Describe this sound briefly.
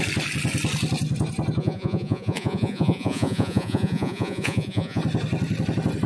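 Small boat engine running steadily with a rapid, even low putter.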